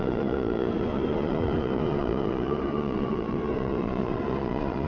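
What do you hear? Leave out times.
New York City Subway R211A train pulling into an underground station over loud wheel and track rumble, its motor whine falling steadily in pitch as it slows.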